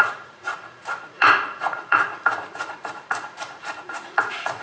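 Knife chopping curry leaves and coriander on a wooden chopping board, its blade knocking the board in a quick, steady run of about three strokes a second. One stroke, about one and a half seconds in, is louder than the rest.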